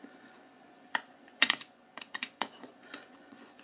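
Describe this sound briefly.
Small screwdriver driving tiny screws to fasten an LED chip into a metal floodlight housing, with the housing handled on the bench: irregular metallic clicks, clinks and scrapes.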